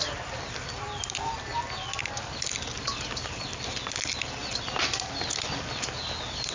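Leafy green vegetable stems being snapped and leaves plucked off by hand: a string of irregular crisp snaps and leaf rustles. Faint bird chirps sound in the background.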